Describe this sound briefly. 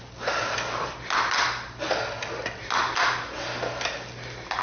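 Two people doing kettlebell swings with adjustable dumbbells.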